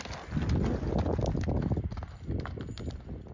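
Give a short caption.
Hoofbeats of an Arabian horse loping on a dirt arena.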